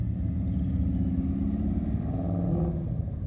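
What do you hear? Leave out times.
Cars driving past one after another, engines running low and rising in several revs as each pulls away.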